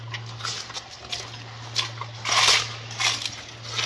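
Gorilla chewing crisp lettuce leaves: irregular crunching, crackling bites, loudest about two and a half seconds in. A steady low hum runs underneath.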